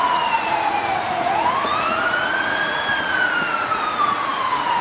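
Emergency-vehicle siren wailing: a slow tone that falls for about a second and a half, rises for about a second and a half, then falls slowly again.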